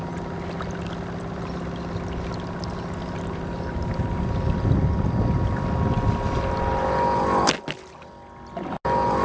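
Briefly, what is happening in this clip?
RC model boat's motor running at a steady speed with water rushing along the hull, heard from a camera on board; the motor gives a steady whine.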